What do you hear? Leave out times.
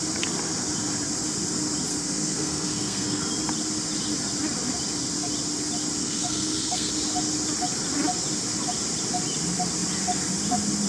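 Steady high-pitched insect hiss.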